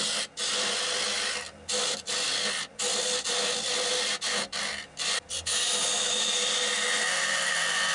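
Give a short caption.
Wood lathe turning a spinning block of wood while a hand-held turning tool cuts into it. The cutting comes in many short passes with brief pauses.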